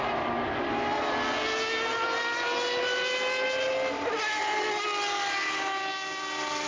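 Judd GV10 V10 engine of a 1992 Lola T92/10 Group C racing car at high revs, its pitch climbing steadily for about four seconds, dropping suddenly, then running high again and easing slightly downward.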